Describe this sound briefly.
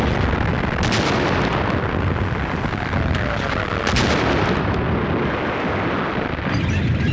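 Artillery fire: a continuous low rumble of guns.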